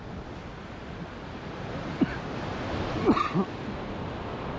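Waves breaking and washing in churning white water, with wind on the microphone. A few brief, sharper sounds stand out about two seconds in and again around three to three and a half seconds in.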